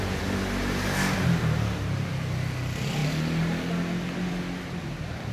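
A car engine running close by on the street, loudest about one and a half seconds in.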